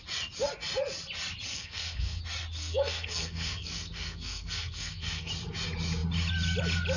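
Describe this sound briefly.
Breath of fire.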